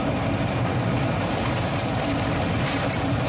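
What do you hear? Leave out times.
Vegetables in a sweet-and-sour sauce stir-frying in a wok, a steady sizzle under a constant mechanical hum.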